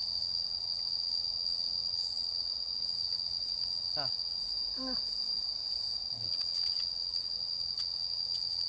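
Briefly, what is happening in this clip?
Insects chirring in one steady high-pitched tone that never breaks, with a few faint, brief voice sounds.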